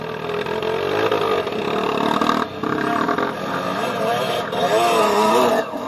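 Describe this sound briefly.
Trail motorcycle engines revving up and down as the bikes climb a rough dirt track.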